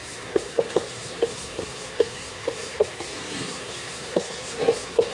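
Dry-erase marker writing on a whiteboard: a string of short, irregular squeaks as the letters are drawn.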